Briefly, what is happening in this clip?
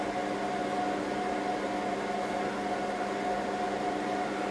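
Steady hum of running cooling fans, with several steady tones in it.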